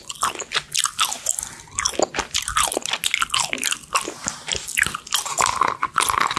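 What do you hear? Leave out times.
Gum chewing close to the microphone: a steady stream of quick, wet mouth clicks and smacks.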